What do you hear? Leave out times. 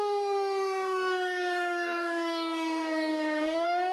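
Rotating outdoor tornado warning siren sounding a wail: one strong tone sliding slowly down.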